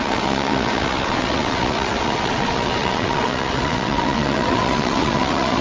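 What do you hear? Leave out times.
Ahmedabad Metro train running, heard from inside the carriage: a steady rumble of wheels on the track with an even hum over it, unchanging throughout.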